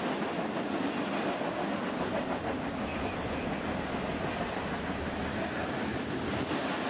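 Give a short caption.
Freight train of boxcars and tank cars rolling past at speed, steel wheels clattering on the rails in a loud, steady run.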